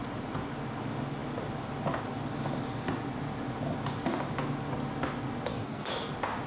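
Sharp, irregular plastic clicks and knocks, about a dozen, coming thicker in the second half, as the frame of a thermoplastic radiotherapy immobilisation mask is pressed down and clipped onto the pins of the head baseplate.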